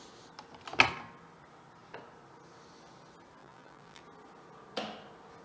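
Door latch clicking sharply about half a second in as the door handle is pressed and the door swung open, with a few lighter clicks after it and a thump near the end. A faint steady hum runs underneath.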